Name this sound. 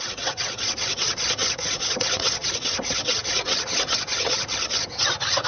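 knife sharpening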